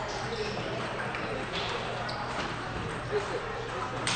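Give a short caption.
Table tennis balls clicking off paddles and tables as rallies go on, with scattered clicks from several tables in a large hall. A background chatter of many voices runs underneath.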